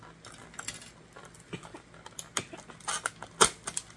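Clear plastic food packaging being handled and opened: scattered crinkles and clicks, with the sharpest click about three and a half seconds in.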